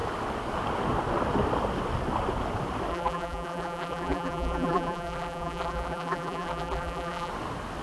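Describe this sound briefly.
Steady rushing wash of wind on the microphone and small waves at a rocky sea shore, rising and falling a little.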